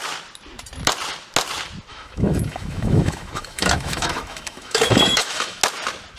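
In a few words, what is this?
handgun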